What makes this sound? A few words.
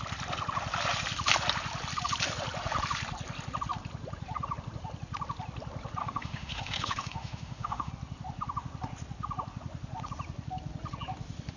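water splashing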